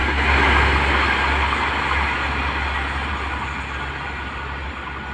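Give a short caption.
Express passenger train of LHB coaches passing at speed. The rush of its wheels on the rails fades steadily as the last coach recedes down the line, over a steady low hum.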